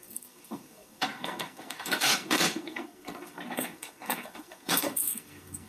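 Metal clicks and rattles of a BG-12 fire alarm pull station being reset by hand, with two sharp clacks a little over two seconds in and another near five seconds.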